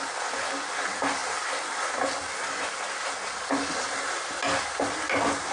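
Spatula stirring a thick tomato-and-spice masala paste frying in oil in a kadai, sautéed until the oil separates: a faint steady sizzle with a few short scrapes and taps of the spatula on the pan, the loudest about four to five seconds in.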